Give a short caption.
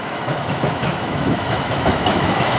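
Light rail cars running on street track over jointed rail.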